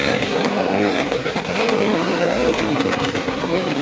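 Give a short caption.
Dirt bike engine heard close up from the bike being ridden, revving up and down continuously with the throttle as it rides a rough trail.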